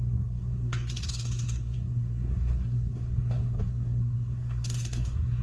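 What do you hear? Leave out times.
Click-type torque wrench ratcheting on small-block Chevy main bearing cap bolts during the first 30 ft-lb torque pass.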